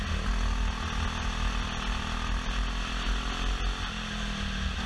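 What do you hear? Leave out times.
Briggs & Stratton LO206 single-cylinder four-stroke kart engine at racing speed, heard from on board.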